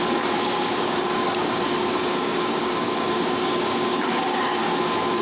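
Senboku 5000 series electric train creeping to a stop at a station platform and standing there, giving off a steady whirring hum with a faint high tone held over it. There are a couple of light clicks, about half a second in and near the end.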